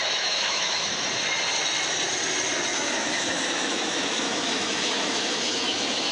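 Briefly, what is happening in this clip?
Jet noise from the McDonnell Douglas MD-10 trijet's three General Electric CF6 turbofans on final approach with gear down.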